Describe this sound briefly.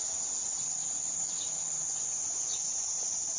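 Chorus of cicadas droning steadily, high-pitched and unbroken.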